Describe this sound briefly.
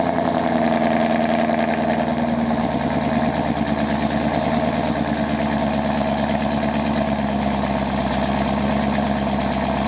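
2021 Chevrolet Camaro 1LE engine running at idle just after being started with the key fob, heard from behind at its quad exhaust tips.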